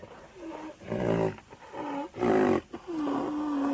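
Rhinoceros calling: several short, pitched calls, then one longer, steady call near the end.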